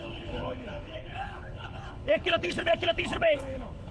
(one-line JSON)
{"title": "Main Bazar Rd, Aram Bagh, Ratan Lal Market, Kaseru Walan, Paharganj, New Delhi, Delhi, Inde - New Deli - Pahar Ganj - le vendeur de Litchees", "date": "2008-05-23 17:00:00", "description": "New Deli - Pahar Ganj - le vendeur de Litchees", "latitude": "28.64", "longitude": "77.22", "altitude": "218", "timezone": "Asia/Kolkata"}